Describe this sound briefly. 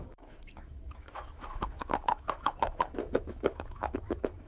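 Close-miked crunching and chewing of a slate clay bar: dense crackling crunches that go on without a break.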